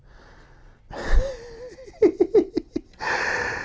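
A man laughing breathily: a short voiced laugh about a second in, a quick run of 'ha' pulses a little after two seconds, then a long wheezy exhale near the end.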